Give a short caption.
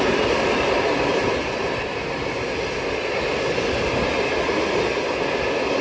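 Passenger train passing close by.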